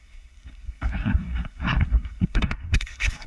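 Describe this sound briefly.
Close handling noise from the camera being adjusted and set in place.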